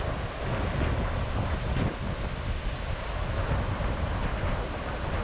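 Wind buffeting the microphone: a loud, gusty low rumble over a steady rushing hiss, easing a little near the end.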